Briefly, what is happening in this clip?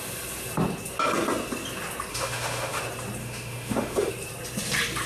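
Plastic toiletry bottles and caps being picked up and set down on a bathroom sink counter: several sharp clacks.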